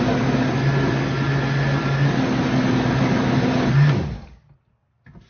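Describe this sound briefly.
Hamilton Beach countertop blender running steadily as it purées a thick mix of dog food, water and milk.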